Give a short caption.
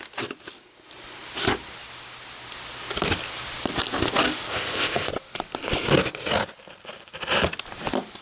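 A cardboard shipping box being opened by hand, heard as a run of sharp, irregular scrapes, rips and crinkles with short pauses between them.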